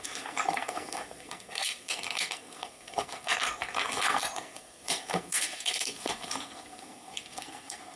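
Utility-knife blade scraping and prying at the glued rubber back panel of a Blackview BV6000 rugged smartphone: irregular clicks and short scrapes, with a few sharp clicks about four and a half to five and a half seconds in and quieter handling near the end. The panel is glued on firmly and does not come away.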